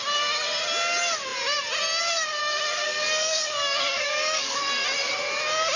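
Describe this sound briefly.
Several remote-control race cars running on a track. Their high-pitched motor whine overlaps and keeps rising and falling in pitch as the cars speed up and slow down.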